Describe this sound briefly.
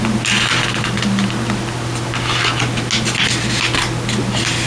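A sheet of paper being folded and creased by hand against a hard countertop: scattered short, crisp rustles and scrapes.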